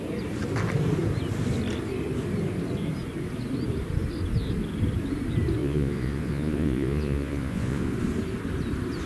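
Outdoor ambience: a low, uneven noise throughout, with faint bird chirps.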